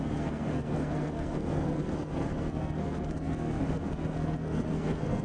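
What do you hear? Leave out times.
Motorcycle engine running at a steady highway cruise, with wind rushing over the helmet-mounted microphone.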